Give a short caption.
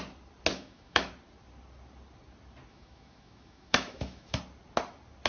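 Sharp taps on a glass door as a person's hand and a standing Bengal cat's paw meet on either side of the pane.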